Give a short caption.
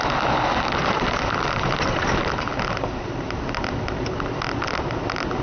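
Vehicle driving on a rough, stony road: steady road and engine noise with a constant crackle of small sharp clicks, like gravel and stones knocking under the tyres.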